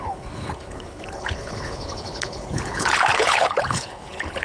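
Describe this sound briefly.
Water splashing and sloshing in irregular bursts as monkeys are washed by hand in a river.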